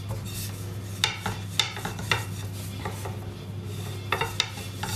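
Long, thin wooden rolling pin rolling out dough on a pastry board, clacking and knocking against the board several times, over a steady low hum.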